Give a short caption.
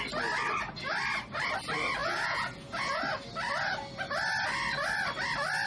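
A group of meerkat pups calling.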